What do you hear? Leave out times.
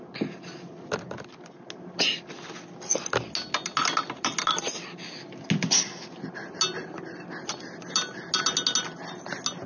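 Metal clicks and clinks of pliers working a hose clamp back onto a hydraulic hose. The clinks come sharp and irregular.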